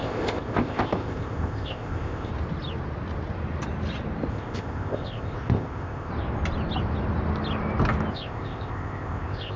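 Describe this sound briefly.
An SUV's doors and tailgate being opened and shut: four sharp clunks spread through.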